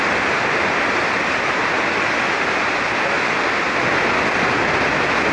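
Steady hiss of band static from an HF ham radio receiver on 40-metre SSB, cutting in suddenly about a third of half a second in, with no voice readable in it. It leaves the operator unsure whether the other station, its mic gain turned down low, was transmitting at all.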